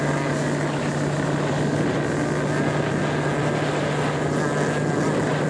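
A motorboat running steadily at speed: an even engine hum under the rush of water and wind past the hull.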